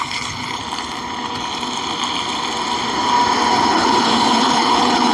Sound effects > Vehicles
Sounds of a tram in wet, cool, and windy weather. Recorded using a mobile phone microphone, Motorola Moto G73. Recording location: Hervanta, Finland. Recorded for a project assignment in a sound processing course.
drive, vehicle